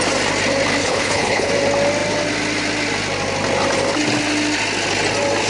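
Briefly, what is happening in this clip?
Komatsu bulldozer working: its diesel engine runs steadily under a busy mechanical rattle and clatter.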